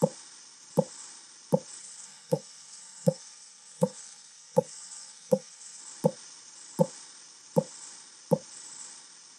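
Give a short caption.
Simulated blood-pressure cuff deflating: a faint steady hiss of air from the release valve.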